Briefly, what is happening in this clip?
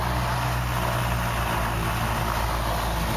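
Twin-engine Cessna 402's turbocharged piston engines and propellers droning steadily at low taxi power, heard inside the cabin, with the pitch drifting slowly up and down at times.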